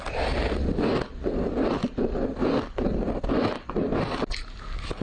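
Freezer frost crunching as it is chewed, loud and close, in repeated crunches a little more than one a second.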